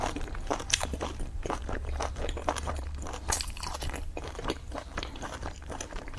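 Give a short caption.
A person chewing and biting into a large stuffed bun dipped in sauce, with many short, wet clicking mouth sounds.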